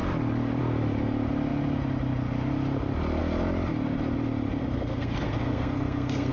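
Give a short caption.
Honda CRF450RL's 450 cc single-cylinder four-stroke engine pulling the bike over rocky single track, its pitch rising and falling with the throttle.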